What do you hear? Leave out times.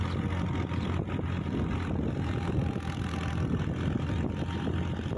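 Diesel tractor engine running steadily under load while its rotary tiller churns the soil.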